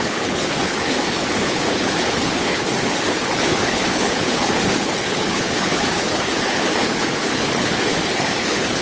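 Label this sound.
river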